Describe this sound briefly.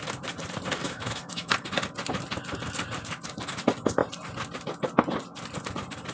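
Wooden pestle grinding thick peanut sauce (ketoprak sauce of peanuts, chili, garlic and palm sugar) in a wooden mortar. It makes continuous scraping with irregular sharp knocks of the pestle against the mortar.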